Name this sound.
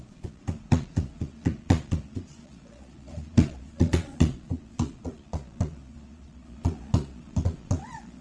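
hand banging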